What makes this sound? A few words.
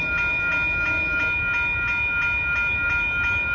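crossing bell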